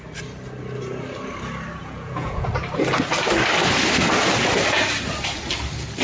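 A motor vehicle passing close by on the street: a noise that swells over a couple of seconds and fades away, with a few knocks.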